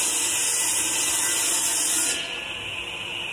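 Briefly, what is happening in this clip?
Wet masonry saw cutting through a concrete block: a loud, high-pitched grinding from the blade in the concrete.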